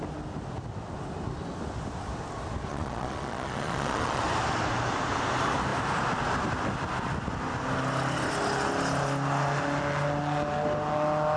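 Boeing 747 jet engines on the landing roll: a broad rushing noise that swells about three seconds in, with a whine that climbs in pitch over the next few seconds, then cuts off suddenly near the end. Wind buffets the microphone at first.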